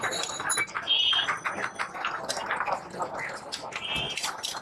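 Metal spatula clinking and scraping against a large wok of frying oil as puris are stirred and turned: a run of sharp, irregular clicks. Two short high-pitched tones sound about a second in and again near four seconds.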